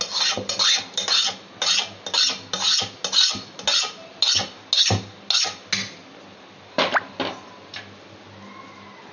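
Steel spoon scraping the tempering out of a kadai into idli batter: quick repeated metal-on-metal scrapes, about two or three a second, stopping about five and a half seconds in, with two more scrapes a second later.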